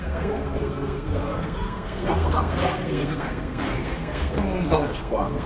Porto, R. de São Bento da Vitória - street ambience
street ambience before noon
Oporto, Portugal, 12 October 2010, 11:45